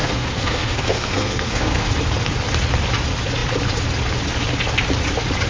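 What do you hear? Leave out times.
Steady rain, an even hiss of rainfall with many small drops ticking through it.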